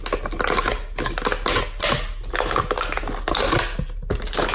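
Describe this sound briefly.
Glittery slime being pulled out of a plastic palette tray and squeezed by hand: dense sticky crackles, pops and squelches.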